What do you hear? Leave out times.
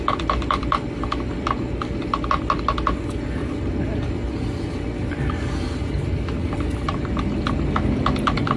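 Wooden stir stick stirring thick acrylic pouring-paint mix in a plastic cup, ticking against the cup's sides in several quick runs of clicks, over a steady low hum.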